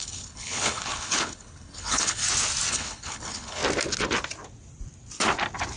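Plastic wrapping crinkling and rustling as it is pulled off a disposable charcoal grill, then its aluminium foil tray and wire grate being handled. The sound comes in irregular rustles with two sharp clicks.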